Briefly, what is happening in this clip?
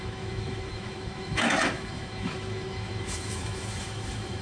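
Vehicle engine idling with a steady hum.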